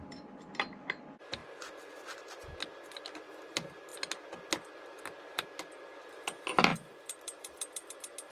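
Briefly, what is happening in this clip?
Scattered small metallic clicks and clinks of hand tools and chainsaw parts being handled during disassembly, over a faint steady background.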